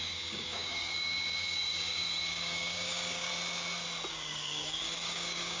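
Syma S109G coaxial toy RC helicopter in flight, its small electric motors whining steadily with the rotor blades whirring. The pitch sags briefly about four and a half seconds in as the throttle changes, then comes back up.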